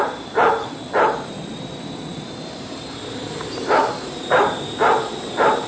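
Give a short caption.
A dog barking angrily in repeated runs of about four barks.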